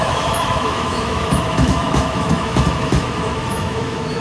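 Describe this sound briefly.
Sydney Trains double-deck electric trains passing close by.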